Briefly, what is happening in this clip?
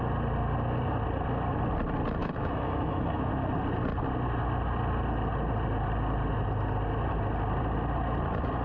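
A small motorcycle's engine running while riding in traffic, with steady road noise, heard from a helmet-mounted camera.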